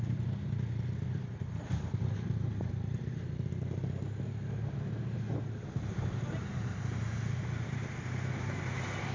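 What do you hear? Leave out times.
Small motorcycle engine running steadily at cruising speed, a constant low drone, with road noise and a few knocks from the rough dirt road.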